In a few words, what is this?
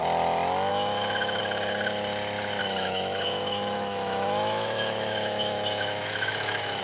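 brush cutter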